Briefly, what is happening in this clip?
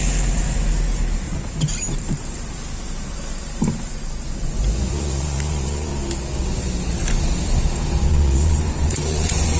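Car engine and tyre noise heard from inside the cabin, a steady low rumble.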